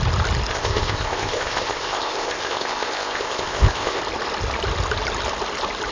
Lacs de Vens, France - Following stream downhill (WLD 2014)
Hi-pass filter used in Audacity to reduce wind noise. Recorded with zoom h1 on World Listening Day 2014)
Unnamed Road, Saint-Étienne-de-Tinée, France, 18 July 2014, ~17:00